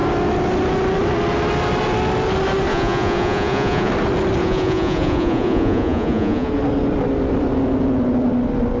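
Superbike engine running at highway speed, heard from the rider's seat: its note holds steady and climbs slightly, then drops in pitch over the second half as the throttle eases off. Heavy wind rush on the microphone throughout.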